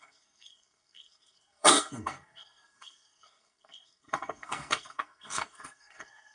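Plastic TV back cover and casing parts being handled and fitted into place: knocks and clatters, the loudest about one and a half seconds in and a busy run of them later. Small birds chirp faintly, about twice a second.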